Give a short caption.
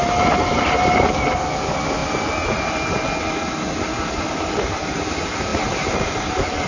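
Kawasaki Ninja ZX-25R's 250 cc inline-four engine running while riding at a steady pace, its pitch drifting a little up and down with the throttle, under constant wind rush over the microphone.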